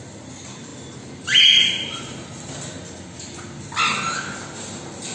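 Cockatiels squawking: two sudden harsh screeches, a loud one about one and a half seconds in and a second one about three and a half seconds in, over faint short chirps.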